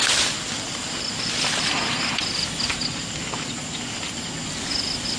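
Insects chirping in a high, evenly pulsing trill that comes and goes, with a brief rustle near the start and a single sharp click about two seconds in.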